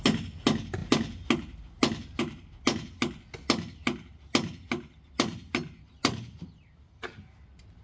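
Hammer blows knocking on the steel clamp of a wooden column formwork, a quick run of sharp strikes about two to three a second, thinning out to a couple of lighter taps near the end.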